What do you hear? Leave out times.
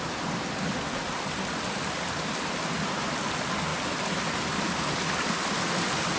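Rushing water of a waterfall, a steady even hiss of falling and flowing water.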